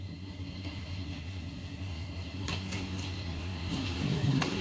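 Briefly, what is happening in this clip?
Bangladesh Railway diesel-electric locomotive approaching and passing close at low speed.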